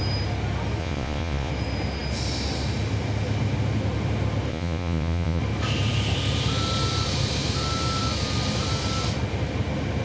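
A 2012 NABI 40-SFW transit bus with a Cummins ISL9 straight-six diesel, heard from inside the cabin: the engine drones steadily. About two seconds in there is a short hiss of air, and from about six to nine seconds a longer air hiss with a beeping tone that steps between two close pitches.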